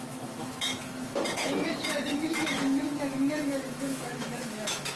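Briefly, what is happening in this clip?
Dishes and cutlery clattering at a stainless steel sink during washing-up.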